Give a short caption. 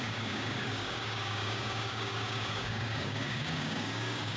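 Chevrolet C10 pickup's engine running at idle and revved up in short blips several times, each rev rising and falling back to a steady idle.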